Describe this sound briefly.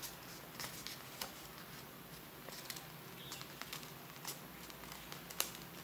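A sheet of paper being folded and creased by hand: faint crinkling and scattered sharp ticks.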